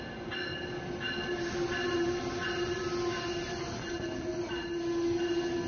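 Amtrak passenger cars rolling past along the platform, with a steady metallic squeal from the running gear over the rumble of the train.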